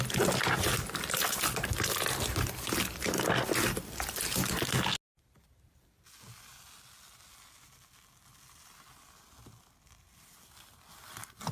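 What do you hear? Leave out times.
Hands squishing and pressing glossy slime in a tub, a dense run of wet crackling and popping.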